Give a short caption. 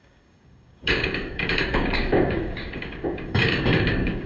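Loud metallic clattering.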